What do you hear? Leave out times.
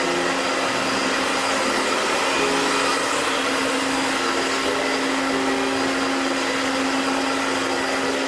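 Handheld hair dryer running steadily, blowing hot air with a constant rushing sound over a steady motor hum.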